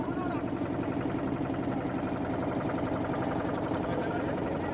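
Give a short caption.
Motorboat engine running steadily.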